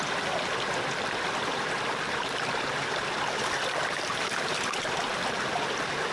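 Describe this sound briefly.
Small creek running over rocks, a faint steady water sound.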